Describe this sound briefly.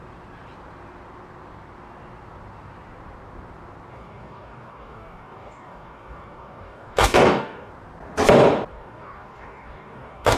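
A 70 lb compound bow being shot, with its arrow striking the target.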